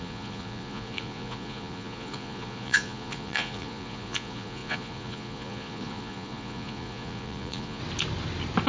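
Metal fork clinking and tapping on a plate while eating: two sharp clinks a little after two and a half seconds in, then a few fainter taps. Near the end comes a short, loud sound with a steeply falling pitch.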